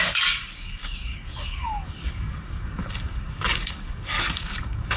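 A few sharp knocks and scuffs, like footsteps and parts being handled on concrete, the loudest a little after the start, with a few short falling bird chirps in the background.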